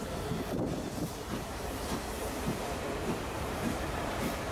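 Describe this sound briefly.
A rake of maroon West Coast Railways passenger coaches passing close by at speed, steel wheels running steadily along the rails.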